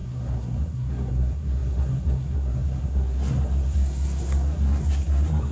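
Steady low rumble and hum of a cable car gondola travelling along its cable, heard from inside the cabin, with a few faint clicks in the second half.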